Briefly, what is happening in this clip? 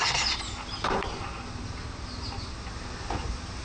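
Scattered sharp clicks and knocks.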